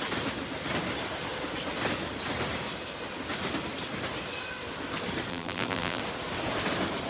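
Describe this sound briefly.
Autorack freight cars rolling past close by: a steady loud rumble and rattle of steel wheels on rail with frequent clicks, and now and then a faint wheel squeal.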